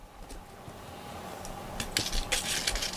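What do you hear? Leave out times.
A cat mouthing a plush toy on a cloth cushion.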